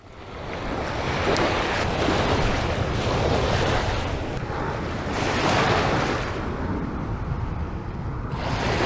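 Small surf waves washing onto the beach, with wind buffeting the microphone; the wash swells up about three and a half and five and a half seconds in.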